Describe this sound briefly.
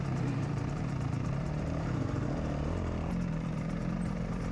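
KTM 250 XC-W two-stroke enduro dirt bike engine being ridden on a trail, the revs rising and falling over and over as the throttle is worked.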